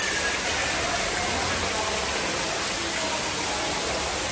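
Steady hiss of running water, with a faint murmur of voices in the background.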